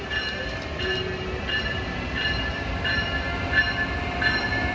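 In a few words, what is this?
train bell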